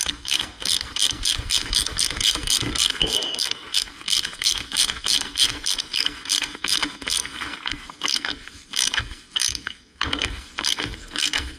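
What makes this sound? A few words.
ratchet wrench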